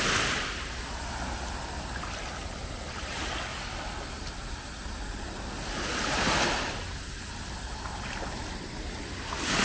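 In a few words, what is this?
ocean waves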